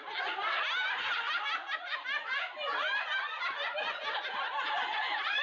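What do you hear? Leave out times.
A group of young people and adults laughing loudly together, many voices overlapping at once.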